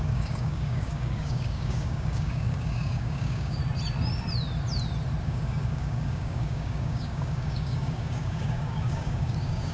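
Birds calling with many short whistles and chirps over a steady low rumble.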